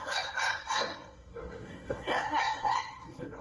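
Women laughing and squealing in high-pitched bursts: two runs of quick rising calls, each about a second long, the second starting about one and a half seconds in.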